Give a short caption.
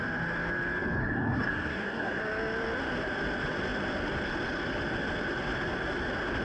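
Motorcycle riding at road speed, heard as a steady rush of wind noise on the microphone with the engine underneath.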